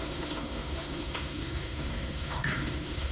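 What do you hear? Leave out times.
Boiled potato cubes sizzling in hot ghee in a brass wok, stirred with a metal spatula that scrapes and clinks against the pan now and then.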